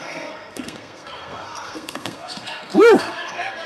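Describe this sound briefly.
Dodgeballs thrown and bouncing on a hardwood gym floor, mixed with players' shouts and calls in a large gym hall.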